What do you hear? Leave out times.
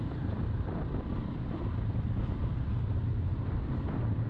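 KTM EXC 400 four-stroke single-cylinder dirt bike engine running at a steady note while riding, with heavy wind noise on the microphone.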